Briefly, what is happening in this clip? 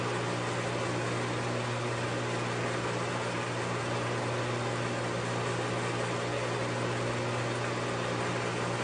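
Steady hum and whir of a running film projector, with a constant low drone and a faint hiss.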